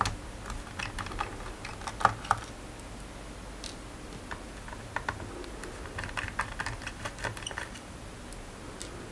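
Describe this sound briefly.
Small screwdriver turning a screw out of an opened plastic drone remote controller: irregular light clicks and ticks of the driver in the screw and the plastic housing being handled.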